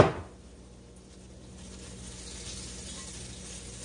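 A single sharp knock just after the start. From about two seconds in comes the steady hiss of hot oil sizzling as flour-dredged cube steak fries in a skillet.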